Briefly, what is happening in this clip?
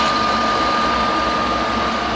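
The Rigiva universal milling machine's spindle runs steadily at its top speed of 1200 rpm: an even mechanical hum with a thin, steady whine. There is no knocking or rattling, which marks the spindle as running smoothly, without extra noise or vibration.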